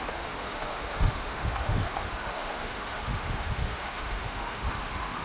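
OO gauge model train running past on its track: a steady rolling hiss of wheels on rail with a faint high whine.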